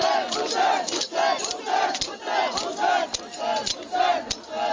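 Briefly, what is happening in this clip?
A crowd of male mourners shouting a rhythmic chant in unison, over a steady run of sharp metallic clinks from zanjeer (bladed chains) being swung onto bare backs in self-flagellation.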